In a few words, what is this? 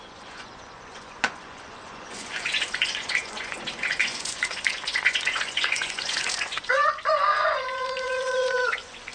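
rooster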